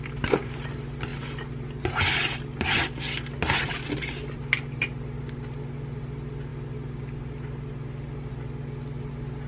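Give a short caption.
Microwave oven running with a steady hum while salad is tipped from a paper container onto a plate, with a few rustling, scraping strokes.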